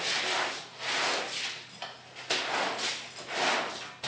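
A long-handled cleaning tool scraping across a wet concrete floor in about four strokes, roughly one a second, over a steady low hum.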